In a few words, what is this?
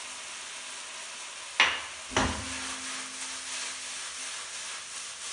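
wok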